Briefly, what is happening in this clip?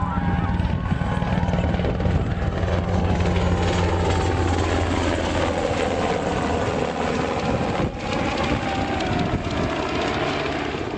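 Army UH-60 Black Hawk helicopter flying low overhead after take-off.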